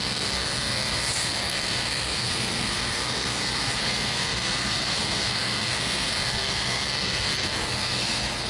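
Electric hair clippers running with a steady buzz while trimming hair at the nape of the neck.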